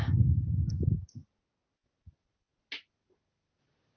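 A woman's drawn-out "um" trailing off over the first second, then near quiet broken by two faint clicks, a tiny one a little after two seconds and a sharper one near three seconds.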